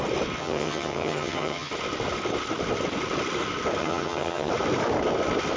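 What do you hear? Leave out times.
Fordson tractor engine running steadily under load as it pulls a plough, with wind buffeting the microphone.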